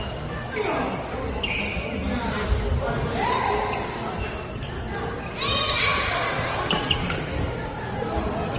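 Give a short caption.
Badminton play in a large, echoing sports hall: sharp racket strikes on the shuttlecock and footsteps on the wooden court, scattered irregularly through the rallies, over a steady murmur of voices from the surrounding courts.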